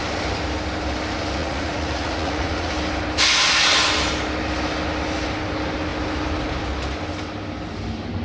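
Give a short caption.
Diesel engine of a truck-mounted crane running steadily.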